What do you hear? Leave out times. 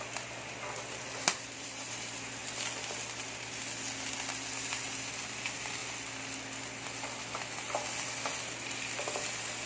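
Chicken quarters sizzling on an electric grill, over a steady low hum. A few sharp clicks stand out.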